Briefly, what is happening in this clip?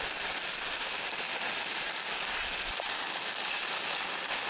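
Food sizzling steadily as it fries in a Trangia frying pan.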